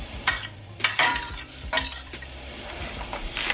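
Diced onions and peppers sizzling in butter in a stainless steel sauté pan, with a few sharp clinks and knocks against the pan.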